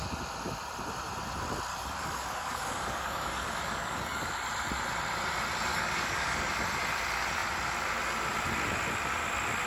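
Ford 8240's six-cylinder turbo diesel engine working steadily under load through its straight-pipe exhaust while pulling a four-furrow reversible plough, getting gradually louder as the tractor comes closer.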